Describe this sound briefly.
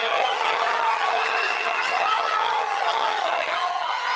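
A crowd of football fans talking and calling out over one another, a steady din of many voices.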